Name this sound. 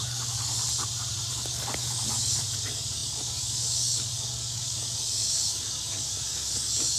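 dog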